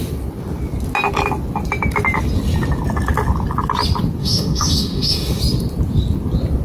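A metallic clink about a second in, then liquid glugging from an enamel kettle's spout into an enamel mug, with small bubbling chirps as it pours.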